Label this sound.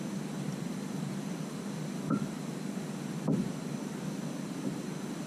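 knock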